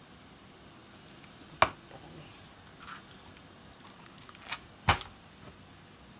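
Two sharp knocks about three seconds apart as a glass thyme jar is handled on a plastic cutting board, with faint rubbing of hands working spices into a whole sea bream.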